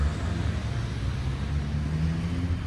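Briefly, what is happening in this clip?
City street traffic: cars and motorbikes driving past close by, a steady rumble of engines and tyres.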